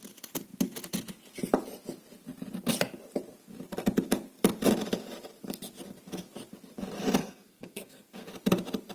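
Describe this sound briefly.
Folding pocket knife blade shaving a wooden stick: a series of short scraping cuts, unevenly spaced, as curls of wood come off.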